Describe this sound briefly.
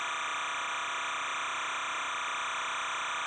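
Steady, unchanging buzzing hiss with no rise or fall. It is the noise of an old videotape recording, and no crowd or game sounds can be picked out.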